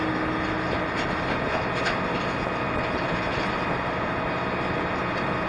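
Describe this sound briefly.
Grove hydraulic crane's diesel engine running steadily with a hydraulic whine whose pitch dips and shifts a few times as the hoist works, heard from inside the operator's cab. A few sharp clicks stand out.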